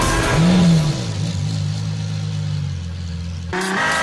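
Car engine blipped once about half a second in, then settling to a steady idle, cut off abruptly near the end and followed by a different rising engine sound.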